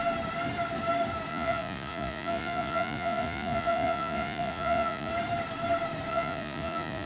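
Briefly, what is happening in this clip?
Road bike spinning fast on a set of bicycle rollers: the tyres and roller drums give a steady high whine with a slight waver, over a low rumble.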